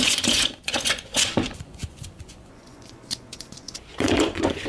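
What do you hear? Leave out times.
Paint tubes and paintbrushes handled and set down on a wooden desk.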